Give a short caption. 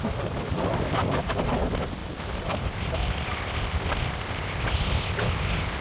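Gusty wind buffeting the phone's microphone over the steady wash of heavy, storm-driven surf breaking on the beach.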